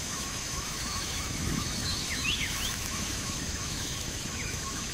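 Tropical rainforest ambience: a steady high-pitched insect drone, with a faint run of repeated calls and a few short up-and-down bird whistles about two to three seconds in.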